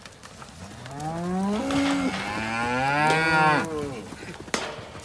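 Cattle mooing: one long bawl that rises in pitch, breaks briefly, then climbs again and falls away, from about half a second in until past the middle. Two sharp knocks follow near the end.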